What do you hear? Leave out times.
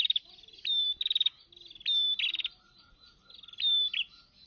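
Female prenjak, a small prinia-type songbird, calling busily.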